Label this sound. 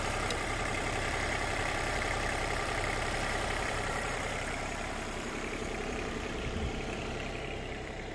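excavator engine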